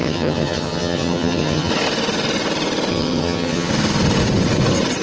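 Small sailboat's outboard motor running steadily while the boat is brought in to a dock, swelling louder for a moment about three and a half seconds in.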